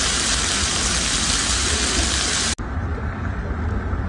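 Beef sizzling on an electric grill pan, a steady hiss that cuts off abruptly almost two and a half seconds in. After that only a quieter low rumble remains.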